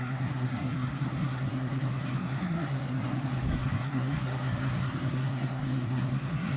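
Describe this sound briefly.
Combine harvester running steadily while cutting standing wheat, its engine drone and the machine's mechanical noise growing gradually louder and brighter as it draws nearer.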